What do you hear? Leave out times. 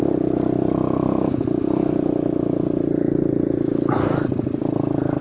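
Hummer 125 cc quad bike's engine running while riding, its pitch rising and falling with the throttle.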